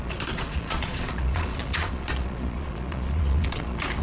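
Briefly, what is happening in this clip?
A foil instant-coffee pouch crinkling as it is handled and tipped, with dry instant coffee granules falling into a glass bowl in irregular sharp clicks and crackles.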